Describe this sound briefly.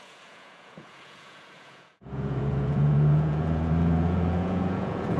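1987 Mercedes-Benz 240 GD G-Wagen's four-cylinder diesel engine pulling away and accelerating through the gears, its note climbing again and again, in several stretches with quieter road noise between them.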